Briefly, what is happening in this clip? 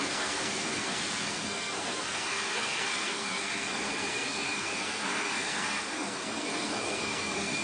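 A dog groomer's high-velocity dryer blowing a steady rush of air with a thin whine through a wet, matted coat.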